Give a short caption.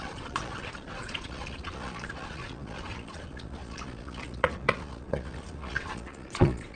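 Roux of butter and flour sizzling in a nonstick pan while a wooden spoon stirs it, knocking against the pan now and then.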